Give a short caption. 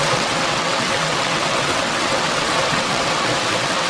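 Waterfall rushing steadily, a constant wash of falling water that shifts in level and tone a few times.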